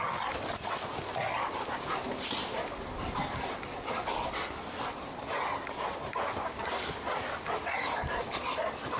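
A boxer and a labradoodle play-fighting, with short, irregular dog vocalisations and scuffling.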